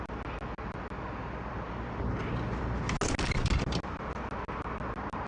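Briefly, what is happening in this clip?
A Steller's jay's bill tapping and knocking on a wooden feeder ledge as it handles food.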